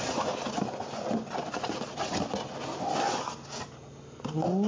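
Packaging rustling and crinkling with small clicks and knocks for about four seconds as a timing belt kit is unpacked. Near the end a man says a drawn-out "ooh".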